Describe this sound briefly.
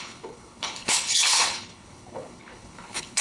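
Shotgun shells being pushed one by one into the magazine tube of a Browning A5 semi-automatic shotgun, each one seating past the loading gate and shell latch with a sharp metallic click. The clicks come several times, some in close pairs.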